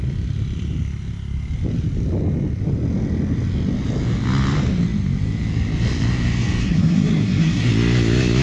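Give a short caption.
Off-road motorcycle engine running close by at changing revs, its pitch wavering up and down.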